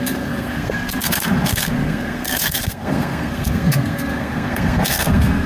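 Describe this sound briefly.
Wire-feed welder arc crackling in repeated short bursts as a small steel piece is stitch-welded on, over a steady hum.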